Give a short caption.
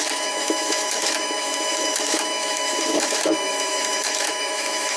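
Desk and paper-handling noises across several cuts: a computer keyboard being handled, printed sheets rustled and cut with scissors, and a Canon printer printing, with many sharp clicks and short steady machine tones.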